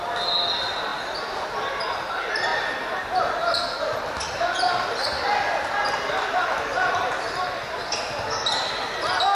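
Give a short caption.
Basketball game sounds echoing in a large gymnasium: voices of players and spectators calling out, with a basketball bouncing on the hardwood floor and a few short high-pitched squeaks or tones.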